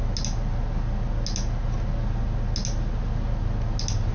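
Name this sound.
computer mouse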